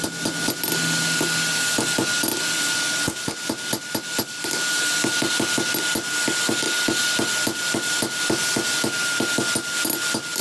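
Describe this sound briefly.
Blacksmith's hand hammer forging steel from a lawnmower blade on an anvil.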